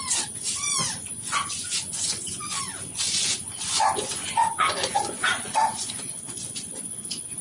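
A dog whimpering: a run of short, falling whines in the first three seconds, then short yelps from about four seconds in.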